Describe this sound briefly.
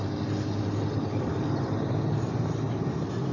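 Steady low hum of a vehicle engine running, over street background noise.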